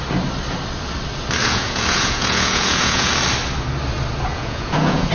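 Car repair workshop sounds over a steady low background: a loud hissing rush for about two seconds, then a short thud about five seconds in.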